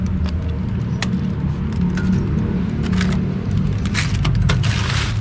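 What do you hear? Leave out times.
Plastic hose fittings and extension tubes of a Bosch GAS 15 vacuum cleaner being handled and fitted together: scattered sharp clicks and a few short clattering scrapes.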